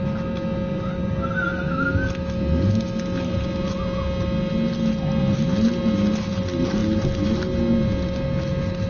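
A steady electrical hum holding a fixed tone, under light rustling and small clicks of paper stickers and plastic packets being handled and sorted by hand.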